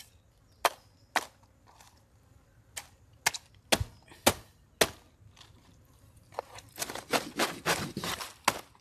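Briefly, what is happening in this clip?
Machete chopping through the base of a sailfish's dorsal fin.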